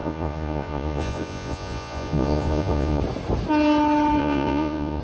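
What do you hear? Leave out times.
Passenger train running on the rails, with a steady rumble and rattle of wheels over the track.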